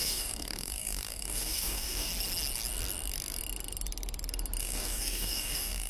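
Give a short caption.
Shimano Vanford spinning reel working while a large smallmouth bass is played on light line: a steady mechanical whirr from the reel.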